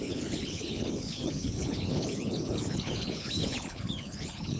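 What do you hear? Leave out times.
A huge flock of blackbirds calling all at once: a dense, unbroken chatter of squeaks and chirps over a low rushing noise that swells and fades.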